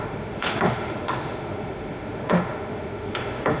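Table tennis rally: the plastic ball clicking off the players' rubber-faced bats and bouncing on the table, a string of sharp, irregular ticks with the loudest about two and a half seconds in.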